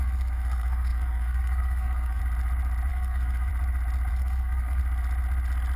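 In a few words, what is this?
ATV engine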